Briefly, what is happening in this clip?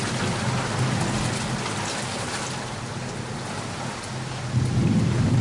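Heavy rain falling steadily, with four rolls of deep thunder rumbling through it.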